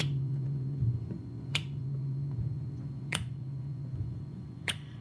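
Finger snaps keeping a slow beat, four crisp snaps about a second and a half apart, over the fading low hum of a guitar still ringing. A woman's voice starts singing just before the end.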